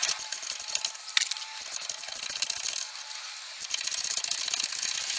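A hand ratchet with a 17 mm socket clicking as it tightens a coilover's lower mounting bolt. The clicks come in fast runs at the start and again over the last two seconds, with a lull and a single sharp click in between.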